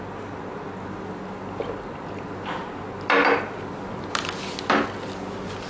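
A few sharp clattering knocks, the loudest just under three and a half seconds in, over a steady low hum.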